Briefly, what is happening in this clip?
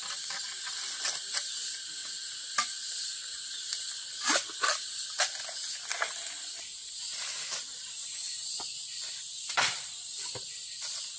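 Machete chopping at a green bamboo pole.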